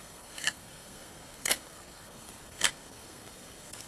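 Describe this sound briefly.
A Mora knife whittling a wooden stick: short, sharp cutting strokes.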